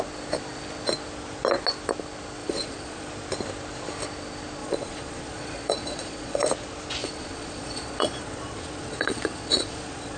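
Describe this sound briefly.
Irregular light clinks and knocks of hard objects being handled, about a dozen sharp taps at uneven intervals, over a faint steady hum.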